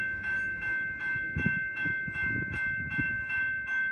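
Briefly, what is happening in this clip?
Railroad crossing bell ringing in rapid, steady strokes over the low rumble of a freight train's last cars rolling away.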